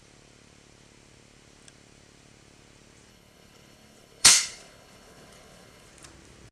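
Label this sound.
gunshot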